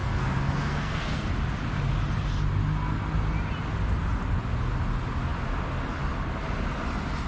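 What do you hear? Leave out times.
Steady city street traffic: passing cars and the low drone of engines.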